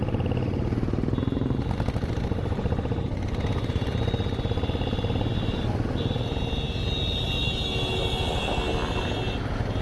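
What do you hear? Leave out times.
Royal Enfield Bullet's single-cylinder engine running as the motorcycle rides along, heard from the rider's seat.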